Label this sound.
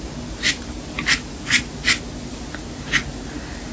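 paintbrush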